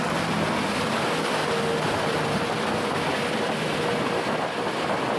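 Volkswagen 1.9 TDI diesel jet boat powering away across the lake: the engine and water jet sound as a faint steady tone under a wash of churning wake water and wind buffeting the microphone.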